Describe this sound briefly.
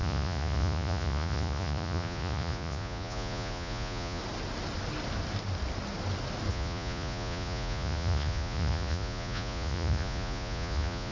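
Steady rain of a sudden shower falling on garden foliage and a wet driveway, an even hiss of drops.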